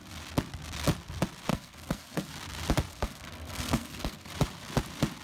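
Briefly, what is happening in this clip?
Fireworks going off.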